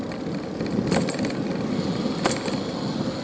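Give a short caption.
Bicycle being ridden along a city street: a steady rumble of tyres and moving air, with scattered rattles and clicks from the bike.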